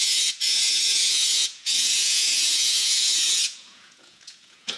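Aerosol cleaner spray hissing in three bursts onto an oily gearbox casing, the last burst the longest, stopping about three and a half seconds in. A faint tap follows near the end.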